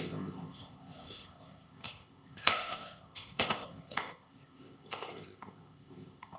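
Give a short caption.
Bar stool parts and tools being handled during assembly: scattered knocks and clicks.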